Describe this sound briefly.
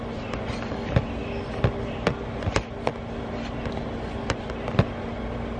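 Handling noise.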